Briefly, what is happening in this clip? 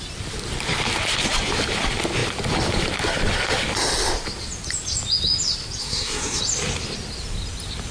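Outdoor lake ambience: birds chirping over a low rumble and hand-handling noise from a baitcasting reel.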